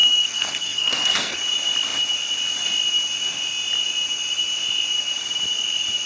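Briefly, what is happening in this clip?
Steady, shrill chorus of forest insects, several high tones held without a break.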